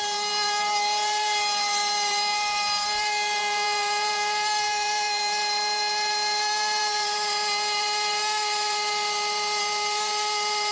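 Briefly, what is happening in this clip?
Soviet TsSTKAM 2.5 KR glow-plug model two-stroke engine with a single-blade propeller and tuned resonance pipe, running flat out on a test stand: a loud, steady, high-pitched note. It is working on the resonance pipe at about 22,000 to 25,000 rpm, close to its top speed.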